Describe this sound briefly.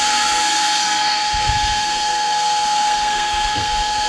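A brief, loud scratchy rubbing noise.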